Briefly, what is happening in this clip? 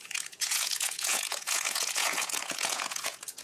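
Foil wrappers of trading-card packs being torn open and crinkled, in three long bouts. Light clicks of cards being handled fall between them.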